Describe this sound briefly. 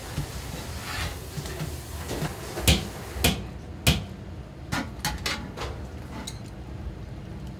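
Kitchen handling sounds: scattered, irregular knocks and clatter of dishes, utensils and containers, bunched into two busy spells, over a steady low hum.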